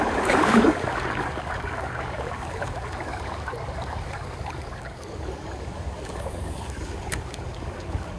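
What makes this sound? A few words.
stream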